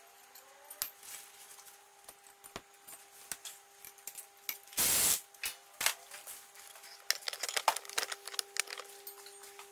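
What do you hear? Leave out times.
Intermittent metallic clinks, taps and rattles of hardware and tools being handled while assembling a steel gym machine.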